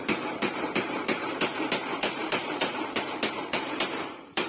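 Hammer blows on corrugated metal roofing sheets, a steady run of sharp strikes about three a second, with a short pause near the end before another blow.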